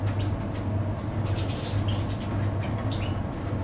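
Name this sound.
goldfinch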